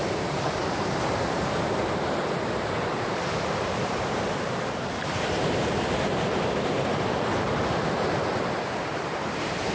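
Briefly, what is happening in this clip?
Ocean surf: small waves breaking and washing up the sand.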